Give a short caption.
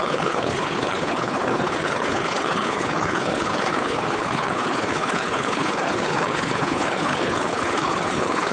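Fishing boat engines running steadily, an even mechanical drone that does not change.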